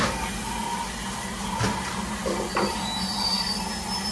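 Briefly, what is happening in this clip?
Plastic detergent drawer of an LG front-load washing machine slid in its housing.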